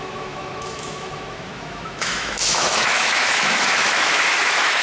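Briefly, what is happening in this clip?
The last sung note of a vocal duet dies away in the church's echo.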